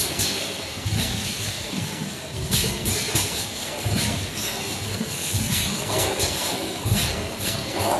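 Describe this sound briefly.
Automatic bottle filling line running: a steady mechanical clatter with frequent irregular clicks and knocks as bottles move along the conveyor and through the machine, over a faint steady high whine.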